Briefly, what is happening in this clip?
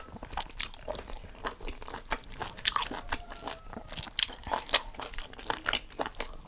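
Close-miked eating: a person biting into and chewing a large pan-fried stuffed bun, with a dense run of sharp, crackly crunches from the browned wrapper and filling.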